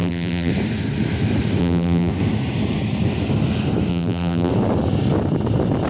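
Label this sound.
bulldozer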